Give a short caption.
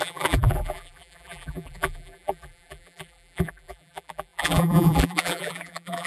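GoPro in its waterproof housing being knocked about and dunked in the muddy river.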